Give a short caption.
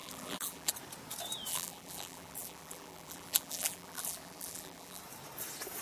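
A person biting and chewing crisp, crunchy food.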